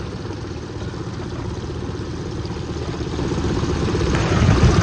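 Small outboard motor on an inflatable dinghy running steadily, getting louder in the last second or so.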